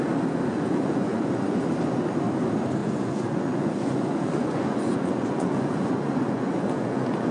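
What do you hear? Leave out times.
Steady airliner cabin noise inside an Airbus A380 in flight.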